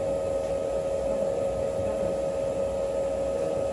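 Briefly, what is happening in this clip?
Steady machine hum with a constant mid-pitched whine and a fainter higher tone, from a wafer prober and the surrounding cleanroom equipment running while a wafer is being probed.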